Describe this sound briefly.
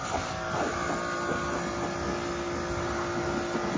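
Kärcher electric pressure washer running steadily, its motor giving a constant whine under the hiss of the high-pressure water jet spraying a pickup's tyres and body.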